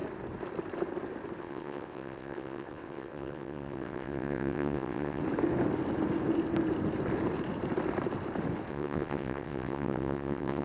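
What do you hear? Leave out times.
Joyor S10S electric scooter riding over grass: a steady whine from its electric hub motors under the rolling noise of the tyres, with wind buffeting the microphone.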